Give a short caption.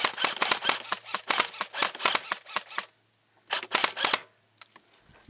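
Airsoft gun firing full-auto in rapid bursts close to the microphone.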